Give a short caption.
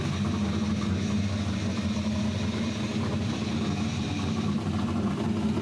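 LS V8 engine in a Nissan 240SX drift car, running steadily at low revs.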